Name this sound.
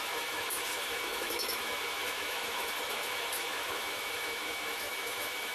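forge blower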